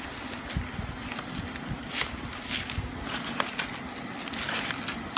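Brown paper takeaway bag and cardboard fries boxes rustling and crinkling as a hand rummages among them, in scattered irregular crackles and taps, over a steady low hum.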